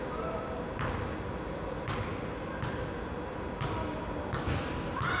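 Basketball being dribbled on a hardwood gym floor: about nine single bounces, roughly one a second and unevenly spaced, each echoing in the large hall. A brief squeak near the end.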